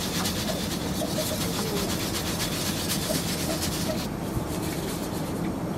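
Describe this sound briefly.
Flour being sifted through a metal hand sieve into an enamel basin.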